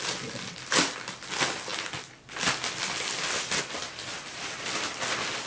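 Clear plastic poly bag crinkling and crackling as it is handled and pulled open, with a louder rustle about a second in and a brief lull near the middle.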